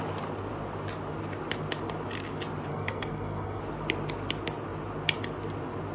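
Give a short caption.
Light, sharp plastic clicks and taps as a small hard-plastic toy kitchen counter piece is handled, turned over and set down, about a dozen scattered clicks over a steady low hum.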